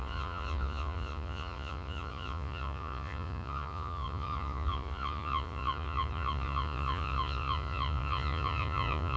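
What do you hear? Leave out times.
A flock of silver gulls squawking and squabbling over food, a dense, continuous chatter of short, overlapping calls.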